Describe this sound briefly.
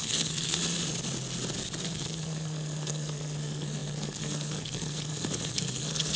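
Motor vehicle engine running at road speed, its pitch rising and falling as it works through a run of bends, over wind and road noise that swells and fades.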